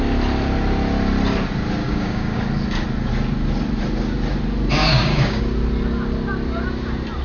野柳, Wanli Dist., New Taipei City - Yehliu
新北市 (New Taipei City), 中華民國, 25 June 2012